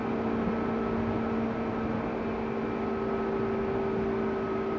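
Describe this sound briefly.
JR 205 series electric train running, heard from inside the car: a steady motor and gear hum over rolling wheel noise.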